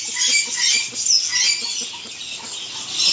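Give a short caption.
Silver laced Polish chickens calling.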